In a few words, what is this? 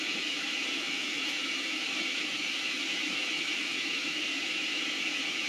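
hiss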